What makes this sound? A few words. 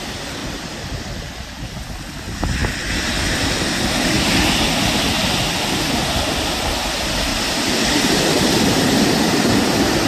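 ocean waves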